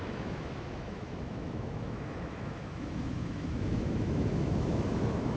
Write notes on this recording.
Sound of the waves, Zoom H2n MS+XY